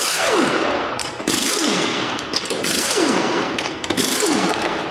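Pneumatic impact wrench with a 19 mm socket spinning lug nuts off a car wheel in a run of short, loud bursts. Each burst ends with the motor's pitch falling away as the trigger is released.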